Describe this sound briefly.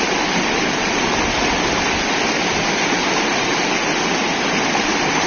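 Mountain stream rushing over stones, a steady, unbroken rush of water.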